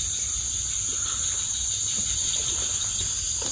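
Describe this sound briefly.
Steady high-pitched chorus of forest insects, with a few faint ticks and rustles.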